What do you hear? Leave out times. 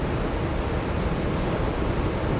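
Sea surf breaking and washing up on a beach.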